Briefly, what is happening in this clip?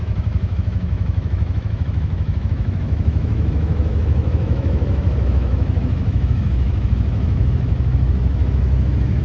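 Honda Rebel 250's single-cylinder engine idling steadily.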